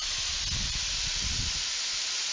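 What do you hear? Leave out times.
Steady loud hiss of gas venting from a liquid-oxygen-fuelled rocket on the pad, with a thin high whistle over it. Irregular low rumbles of wind buffet the microphone underneath.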